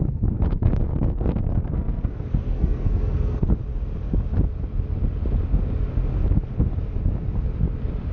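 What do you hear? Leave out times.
Heavy wind noise buffeting the microphone of a camera on a moving scooter.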